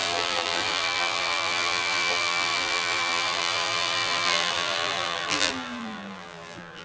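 Shop vac running with a steady high whine, switched off about five seconds in, its motor humming down in falling pitch as it spins to a stop.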